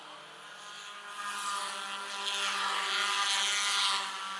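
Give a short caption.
Four-cylinder race cars running at high revs past the stands.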